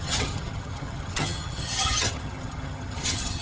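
Metal pizza peel scraping and tapping a few times against the hot stone floor of a Gozney Roccbox oven as it lifts the edge of the pizza, over a steady low rumble.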